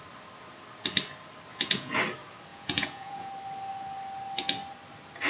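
Computer mouse clicks, four times, each a quick double tick of press and release, over a quiet background.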